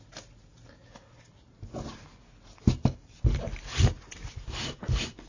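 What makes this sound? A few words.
handling noise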